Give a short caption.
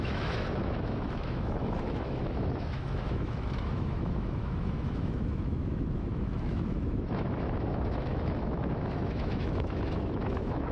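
Loud, steady wind rushing over the microphone, mixed with the road and engine noise of a moving truck.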